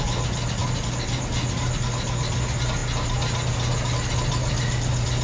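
Steady low hum over an even hiss of background noise, unchanging throughout.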